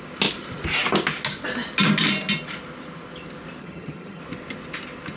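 Light metal clinks and rattles from handling a soldering iron and a helping-hands clamp that holds a brass RCA connector. They come in a cluster over the first two and a half seconds, loudest just after two seconds, then give way to a few faint ticks.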